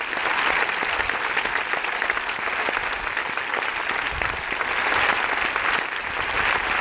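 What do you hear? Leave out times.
Large audience applauding, a steady dense clapping.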